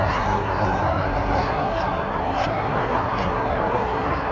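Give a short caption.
Steady rumble of distant traffic, with a low engine-like drone that wavers in pitch, and faint high bird chirps now and then.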